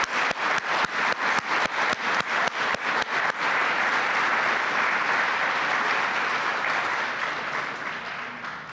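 Audience applauding. For the first few seconds single claps stand out at about four a second, then the clapping thickens into an even wash and fades away near the end.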